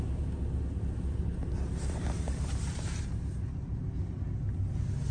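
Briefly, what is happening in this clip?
The 6.8-litre V10 of a 2005 Ford E-350 van idling steadily, heard from inside the cab as a low rumble.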